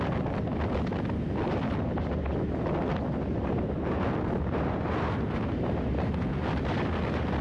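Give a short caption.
Steady wind noise buffeting the microphone of a camera mounted on the outside of a moving car, mixed with road noise.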